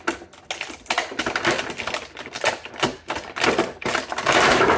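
Stiff clear plastic toy packaging crackling and clicking as fingers pry and pull at it, with a louder burst of crinkling shortly before the end.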